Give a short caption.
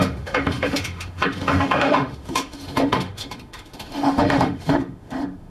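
Glazed ceramic pieces grinding and clinking against each other as a yellow ceramic part is twisted and worked into the neck of a ceramic vessel.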